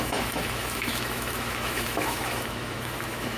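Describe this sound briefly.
A pan of tomato sauce simmering quietly, with a few sharp clinks of a utensil against the pan.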